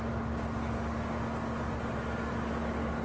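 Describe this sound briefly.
Steady cabin noise of a Boeing 717 airliner in flight: the rush of airflow with the hum of its rear-mounted Rolls-Royce BR715 turbofans.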